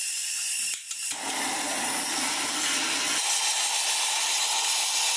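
Handheld gas torch burning with a steady hissing rush as its blue flame scorches oak blocks. There is a short break about a second in, then the flame runs steadily again.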